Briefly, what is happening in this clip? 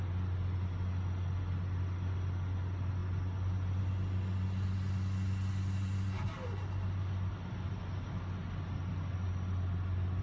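Cabin sound of a 2003.5 Mazdaspeed Protege's turbocharged 2.0-litre four-cylinder engine cruising at a steady 3,000 rpm.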